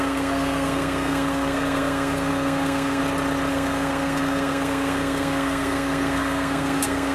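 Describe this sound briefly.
Engine of heavy snow-clearing equipment running steadily.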